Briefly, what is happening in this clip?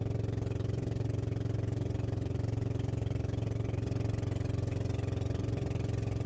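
Boat engine running steadily at constant speed, with a low, even drone.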